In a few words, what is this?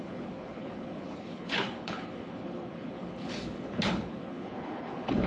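ATV transmission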